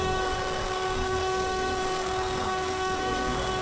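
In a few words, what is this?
electrical hum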